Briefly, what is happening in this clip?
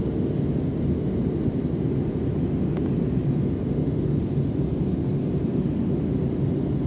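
Cabin noise of an Airbus A319 airliner in flight, heard from a window seat over the wing: a steady low rumble of jet engines and airflow, with a faint steady hum on top.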